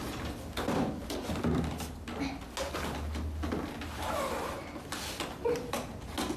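Light plastic toys being handled: children's magnetic drawing boards and their plastic shape stamps knocking and clicking. The sounds come as a string of irregular sharp clicks and knocks, a dozen or so over the span.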